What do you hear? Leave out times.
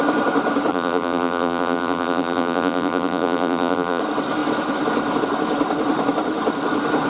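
Milling machine running with an end mill cutting a brass block in a vise: a steady machine hum with a high hiss that comes and goes.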